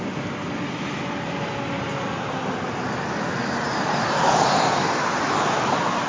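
A passenger car driving past, its tyre and engine noise swelling to a peak about halfway through and then fading, over a steady background of road noise.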